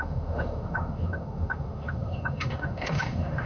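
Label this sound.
turn signal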